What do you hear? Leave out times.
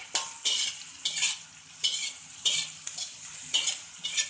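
A metal spatula scraping and clinking against a wok over the steady sizzle of green chillies and dried anchovies frying in oil.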